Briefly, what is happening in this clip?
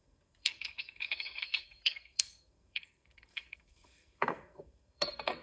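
Kitchen handling sounds.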